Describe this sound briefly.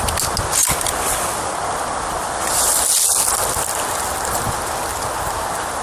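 Scattered clicks and knocks of a Winchester SXP pump-action shotgun being handled as 12-gauge cartridges are pushed into its magazine, with rustling in dry leaf litter.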